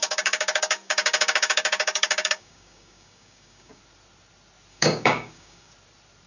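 Rapid, even metallic clatter of about fourteen clicks half a second in two runs, from hand-tool work at a Babetta moped's gearbox sprocket. Two short, sharp sounds follow about four and a half seconds in.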